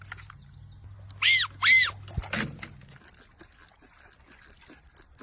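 Two short whistle-like chirps, each rising and falling in pitch, about a second in, then a low thump. After that comes a long run of quick small clicks from a spinning fishing reel being wound in.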